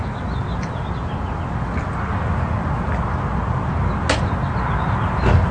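A small songbird gives a quick run of short, high chirps against a steady outdoor hiss. A single sharp click comes about four seconds in.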